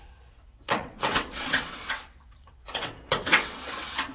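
Makita 18-volt cordless impact driver run in several short bursts, driving a fastener into a throttle pedal bracket.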